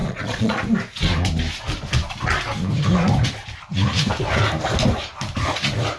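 Two boxer dogs play-fighting, growling and grumbling at each other almost without pause, dying down near the end.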